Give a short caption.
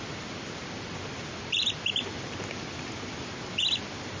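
Duckling peeping.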